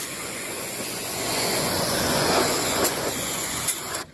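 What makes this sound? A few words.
pressure washer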